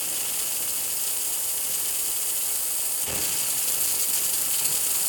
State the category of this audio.
Sound effects > Objects / House appliances